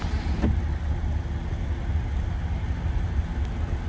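Vehicle engine idling: a steady low hum.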